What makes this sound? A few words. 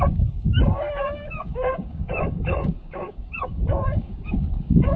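beagle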